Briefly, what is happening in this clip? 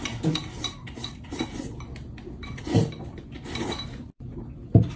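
Chopsticks clinking and scraping against a porcelain bowl as someone eats noodles, with scattered small clicks and a few duller knocks of the bowl.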